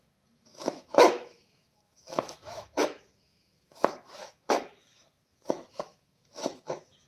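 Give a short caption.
Large kitchen knife chopping goat fat finely on a plastic cutting board.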